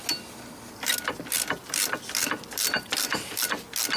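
Hand ratchet wrench clicking steadily, about three clicks a second from about a second in, as it tightens the M12 bolts that hold the brake caliper saddle onto the van's front hub.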